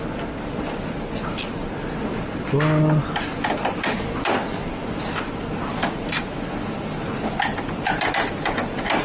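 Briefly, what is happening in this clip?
Hand screwdriver loosening screws in a Fuji Xerox DocuPrint CM225 printer's frame: irregular small clicks and ticks as the bit works the screws, coming in clusters with gaps between.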